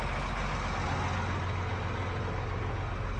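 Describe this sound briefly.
Farm tractor's diesel engine running steadily, with a deep, even hum.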